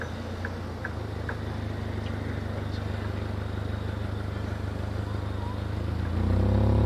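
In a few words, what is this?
motor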